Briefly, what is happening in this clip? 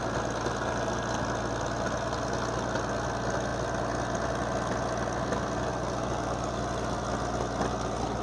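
Continental AV-1790 air-cooled V12 petrol engine from an M47 Patton tank, running out of the tank through short open exhaust stacks. It idles steadily.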